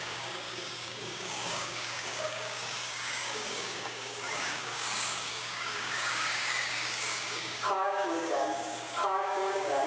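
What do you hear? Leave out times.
Electric 4wd RC buggies racing, their motors whining up and down in pitch with tyre noise on the track surface as the cars pass.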